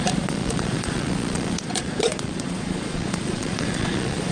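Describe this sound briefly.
Small wood campfire crackling, with irregular sharp pops and snaps over a steady low rush.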